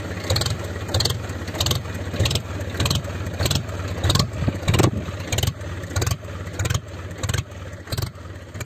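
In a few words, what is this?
engine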